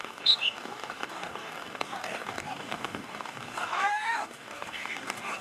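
Rain pattering steadily in many small drop clicks on an outdoor field. A brief high chirp sounds just under half a second in, and a voice calls out in the distance about three and a half seconds in.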